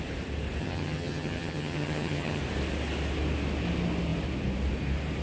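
Small sea waves washing against granite boulders, with a steady low rumble of wind on the microphone.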